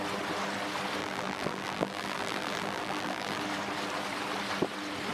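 Single-engine floatplane's engine and propeller droning steadily at takeoff power as it runs across the water, with wind noise over the top and a few light knocks.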